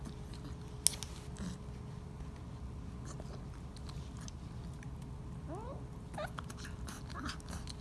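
Chow Chow puppy's mouth noises: faint, scattered wet clicks of licking and chewing, with one sharp click about half a second in and a couple of short squeaky sounds a little after the middle.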